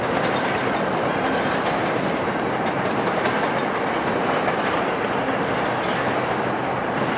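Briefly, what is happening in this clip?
Steel wheels of departing VIA Rail passenger coaches clicking and clattering over rail joints and switches, over a steady rolling rumble.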